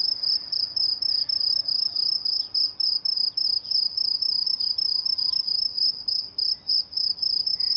Morning sounds on the road to Goynuk Canyon.
Recorded with Zoom H2n